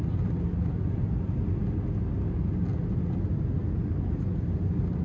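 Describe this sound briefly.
Steady cabin roar of an Airbus A320-214 in flight: its CFM56 turbofan engines and the airflow, heard from a passenger window seat.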